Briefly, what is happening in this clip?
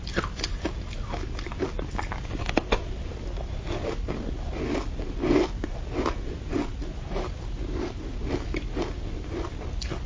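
Frozen matcha shaved ice being bitten and chewed.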